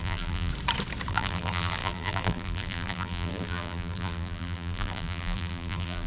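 Small boat under way through swamp water: a steady low rumble with scattered knocks and splashes.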